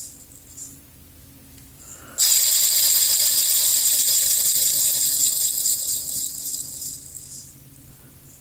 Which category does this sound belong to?
Sound effects > Objects / House appliances